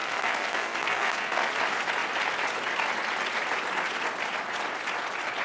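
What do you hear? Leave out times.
Audience applauding steadily, with a few sharp individual claps standing out close to the microphone.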